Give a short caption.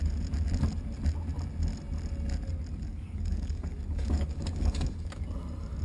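Wind rumbling on the microphone of a camera moving along a road.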